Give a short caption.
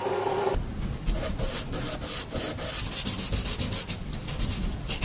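A drill press motor hums while a small washer spins against abrasive cloth.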